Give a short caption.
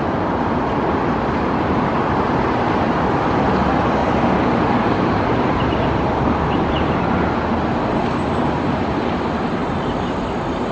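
Steady rumble of road traffic.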